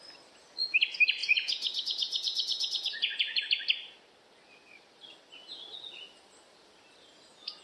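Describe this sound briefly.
Birds singing.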